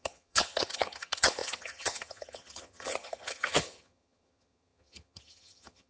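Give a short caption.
Soft, airy modelling clay being pulled and torn apart by hand, making fine crackling, tearing sounds in irregular bursts.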